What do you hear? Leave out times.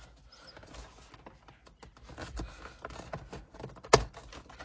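Hard plastic steering-wheel trim being worked and pressed back into place: scattered small clicks and knocks.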